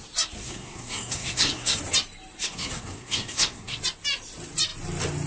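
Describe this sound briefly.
A flock of zebra finches chirping, many short high calls overlapping throughout, with the flutter of wings as birds fly between perches.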